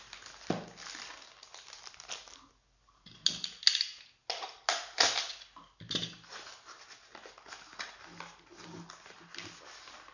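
Packaging crinkling and rustling as hands rummage inside a cardboard shipping box, in irregular bursts that are loudest around the middle.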